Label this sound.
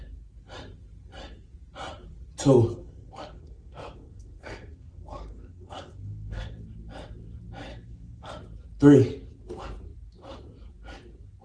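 breathing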